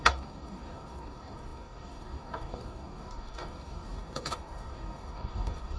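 A metal spatula clacking against a frying pan of chilli con carne as it is stirred. One sharp clack comes about a third of half a second in, then a few lighter clicks and taps as the utensils are put down, over a steady low hiss.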